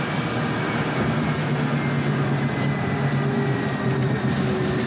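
Tram running, heard from inside the car: a steady rumble of the wheels on the rails with a faint steady whine, and a few light clicks and rattles in the second half.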